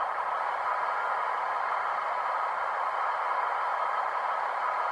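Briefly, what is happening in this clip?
Model railway sound decoder playing a Class 156 diesel unit's engine idle through the model's small onboard speaker: a steady, thin drone.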